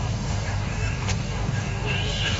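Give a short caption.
Outdoor forest ambience.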